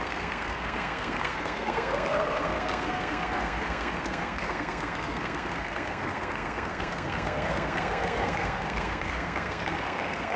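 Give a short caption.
Audience applauding steadily, with voices calling out now and then over the clapping.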